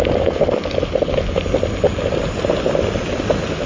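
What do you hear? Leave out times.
Jetboil canister gas stove burner running with a steady hiss.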